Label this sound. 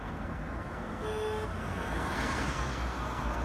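road traffic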